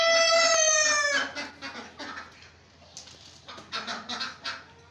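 A rooster crowing: one long held call that falls in pitch at the end and stops about one and a half seconds in. Short clucks from the flock follow.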